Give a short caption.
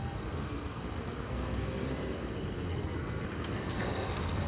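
Busy street traffic: motor scooter and car engines running close by over steady road noise.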